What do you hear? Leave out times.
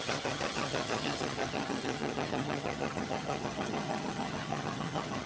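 SECR P Class 0-6-0 tank locomotive No.323 working a train under steam.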